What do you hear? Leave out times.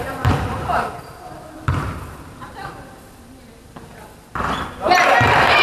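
Basketball bouncing on a sports-hall floor among players' voices in the gym.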